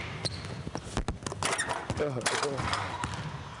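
Basketball bouncing on a hardwood gym floor as a player dribbles: a series of sharp bounces at an uneven pace, with a voice heard briefly about halfway through.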